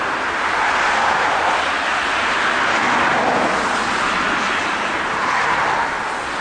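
Jet engines of a taxiing Airbus airliner heard from afar: a steady rushing hiss that swells and eases a few times, loudest about three seconds in.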